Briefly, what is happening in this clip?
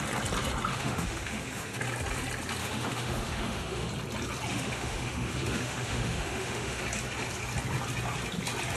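Water running and splashing steadily.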